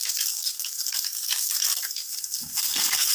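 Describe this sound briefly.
Slices of Spam frying in hot oil in a pan, with a steady high sizzle.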